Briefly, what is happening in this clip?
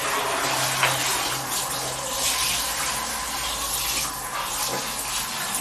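Handheld shower head running, its water spraying and splashing onto shoes and a wet tiled floor in a steady hiss that swells and dips.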